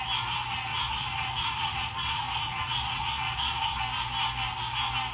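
Night chorus of many frogs calling at once: a dense, continuous din of overlapping pulsing calls. A steady high-pitched tone runs above it.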